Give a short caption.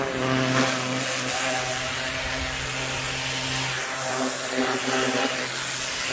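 Ryobi 1600 PSI electric pressure washer running, its motor and pump giving a steady hum, with the hiss of the water jet spraying onto the car.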